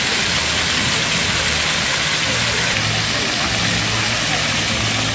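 Water jets of a plaza floor fountain splashing steadily onto wet paving, an even rushing hiss.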